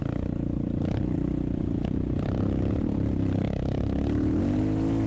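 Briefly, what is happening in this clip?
Trail motorcycle engine running as the bike rides a dirt track.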